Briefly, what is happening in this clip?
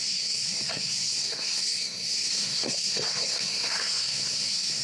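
Steady high-pitched buzzing of a cicada chorus, with light irregular clicks and splashes of water underneath.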